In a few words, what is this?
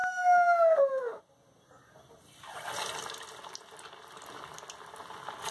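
frying fish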